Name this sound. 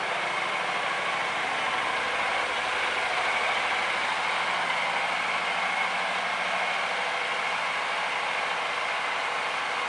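motorcycle engine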